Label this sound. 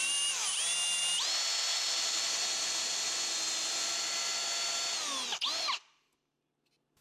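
power tools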